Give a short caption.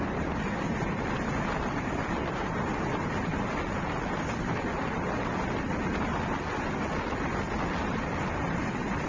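Wind buffeting a microphone held out of the window of a moving Indian Railways passenger coach, over the steady running noise of the train at speed on the track.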